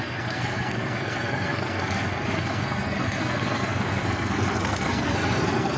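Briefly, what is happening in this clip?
Level crossing warning alarm sounding a repeating two-note chime while a diesel-electric locomotive hauling a passenger train approaches, its rumble growing steadily louder.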